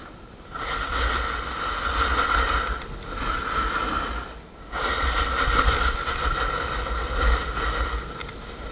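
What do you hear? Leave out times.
Snowboard sliding and scraping on packed snow during a run, with wind rumbling on the microphone.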